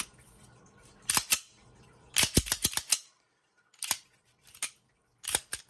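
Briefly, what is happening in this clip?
Pistol slide being fitted onto a Polymer80 frame's rails and racked by hand: sharp metallic clicks and clacks.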